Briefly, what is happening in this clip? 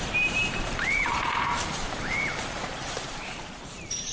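Woodland birds over a steady background hiss.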